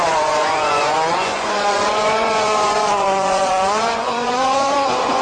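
A hippopotamus breaking wind: one long, loud, buzzing fart that wavers in pitch and rises a little near the end.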